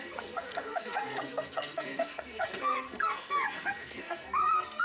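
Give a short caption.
Border collie puppies, about three weeks old, whining and yipping.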